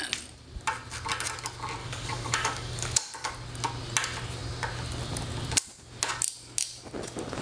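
Scattered small clicks and taps of a plastic zip tie and a small screwdriver being worked around ribbon cables, over a steady low hum.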